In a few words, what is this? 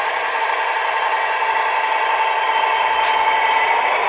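model train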